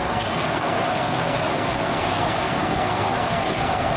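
Potato-and-nettle patties sizzling in clarified butter in a frying pan on low heat as they are turned over, with the steady hum of a kitchen extractor fan running underneath.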